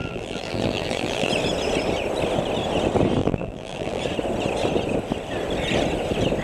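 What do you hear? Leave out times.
Small birds chirping and trilling repeatedly over a steady, rough low outdoor noise.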